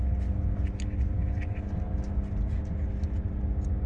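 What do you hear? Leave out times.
Scattered light metallic clicks and taps of a small ratchet and tools as the camshaft retainer bolts go in on a Ford 5.0 V8 block. Underneath is a steady low mechanical hum.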